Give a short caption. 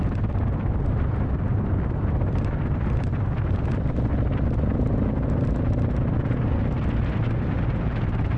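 Dual-sport motorcycle riding at a steady pace on a gravel road: engine running under wind rush on the microphone and tyre noise on the gravel.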